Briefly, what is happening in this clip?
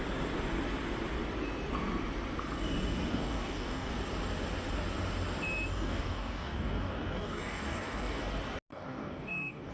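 Steady, loud machinery noise of a factory floor around an induction heating unit.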